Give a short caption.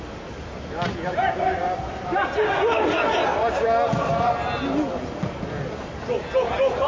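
Soccer players shouting and calling to each other during play inside an air-supported sports dome, with a few short sharp knocks of the ball being kicked.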